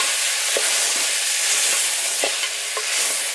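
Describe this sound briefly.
Goat meat frying in oil in a steel pot, sizzling steadily, while a wooden spoon stirs and scrapes against the pot with small clicks; the stewing water has cooked off so the meat is now frying.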